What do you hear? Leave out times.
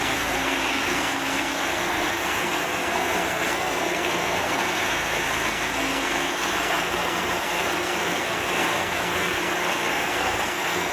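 Forage chopper with a roller feed and six blades, driven by a 6.5 hp petrol engine, running steadily while green corn stalks are fed in and chopped. The engine and cutting blades make a steady, loud drone.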